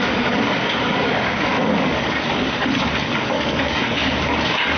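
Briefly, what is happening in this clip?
Brick and concrete debris crashing and rattling down from a building being demolished by a wrecking ball.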